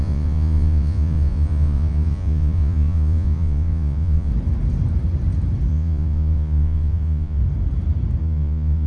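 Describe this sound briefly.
Steady low rumble of a train in motion, heard from on board, holding an even level throughout.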